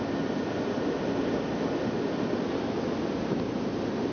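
Steady noise of a Yokohama Minatomirai Railway Y500 series electric train standing at a station platform with its onboard equipment and air-conditioning running, with no change before it pulls away.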